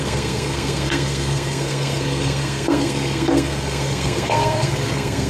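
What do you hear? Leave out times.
A metal spatula stirs and scrapes chicken pieces frying in an aluminium kadai, with a steady sizzle and frequent short clinks against the pan.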